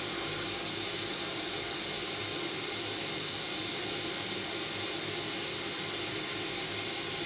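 Steady, unbroken rush of the Marmore Falls cascade: a dense, even wash of falling water with no change in level.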